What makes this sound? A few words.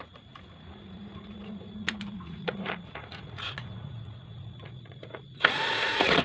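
cordless drill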